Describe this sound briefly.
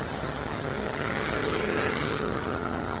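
Outdoor vehicle noise.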